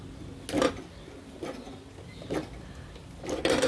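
About five faint clicks and light knocks from lineman's pliers twisting copper wire ends together and the wires being handled at a metal electrical box, the loudest cluster near the end.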